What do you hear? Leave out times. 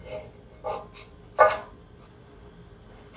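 Spatula knocking and scraping against a nonstick frying pan as it is worked under soufflé pancakes: a handful of short clicks.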